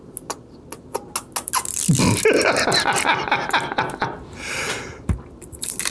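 Plastic seal on a lipstick being picked at and torn off by hand: a run of small sharp clicks and crinkles, thickest between about one and a half and three and a half seconds in.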